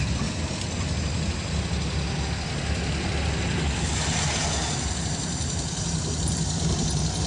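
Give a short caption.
Steady engine and road noise of a car driving, heard from inside the cabin.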